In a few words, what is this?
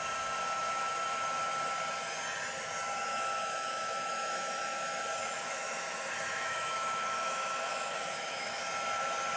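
heat gun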